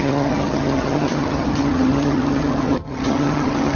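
Jetted bathtub's jet pump running with the water churning, a steady hum; it breaks off for an instant about three seconds in and carries on unchanged.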